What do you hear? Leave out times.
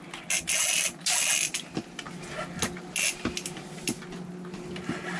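A fishing reel being cranked to bring in a fish on an ice-fishing rod.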